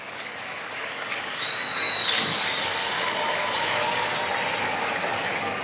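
Audience applauding in a large hall, swelling over the first two seconds and then holding steady, with a short whistle about two seconds in.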